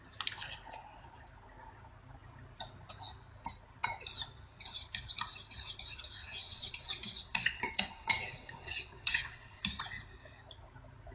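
Metal spoon stirring dry yeast into warm milk in a ceramic bowl, clinking and scraping against the bowl in quick, irregular taps from about two and a half seconds in until near the end. A brief rustle of the yeast sachet comes at the start.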